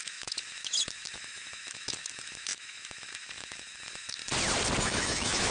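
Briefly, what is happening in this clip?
Scattered small clicks, taps and rattles of hands handling an e-bike controller's wiring, casing and tools on a wooden floor, over a steady hiss.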